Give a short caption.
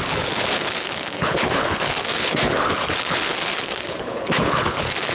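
Fireworks battery firing a rapid, unbroken sequence of aerial shots.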